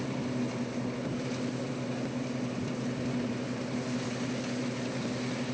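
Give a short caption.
Deutz-Fahr M35.70 combine harvester running steadily under load while harvesting. Its engine gives a steady hum under the broad noise of the header and threshing machinery.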